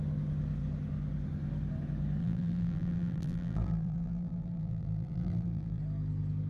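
Lamborghini Huracán's V10 running at a low, steady idle as the car creeps along at walking pace. About three and a half seconds in there is a thump and the engine note settles a little lower, followed shortly after by a brief small rise in revs.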